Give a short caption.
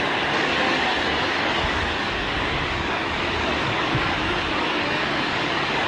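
Steady rushing of water churning against a lake freighter's steel hull as it sits in a lock.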